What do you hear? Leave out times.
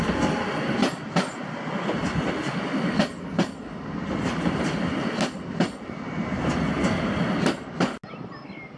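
Trains moving through a station.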